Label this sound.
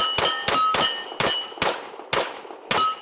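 pistol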